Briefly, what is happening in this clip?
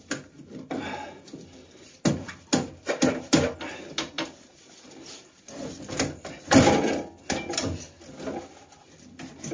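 Irregular metallic knocks, clunks and scrapes as the stainless-steel heat exchanger (heat cell) of a Worcester Bosch combi boiler is twisted and worked loose from its mountings and lifted out of the casing by hand.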